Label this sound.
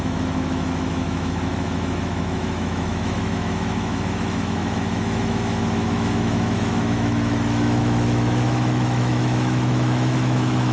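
boat engine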